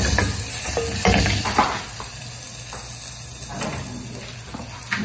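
Butter melting and sizzling in a stainless steel pot while a wooden spatula stirs it, scraping and knocking against the pot. The knocks come most often in the first two seconds.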